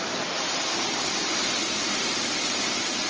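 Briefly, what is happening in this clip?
Shelled corn pouring from a hopper-bottom grain trailer's open gate onto a steel grate and into a grain receiving pit: a loud, steady rushing hiss.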